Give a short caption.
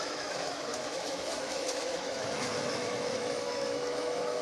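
Electric motor and gearbox of a 1/10-scale RC rock crawler whining steadily as it crawls, with scattered light ticks.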